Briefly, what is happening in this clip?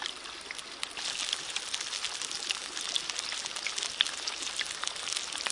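Fish sizzling in their juices on a clay plate over a wood fire.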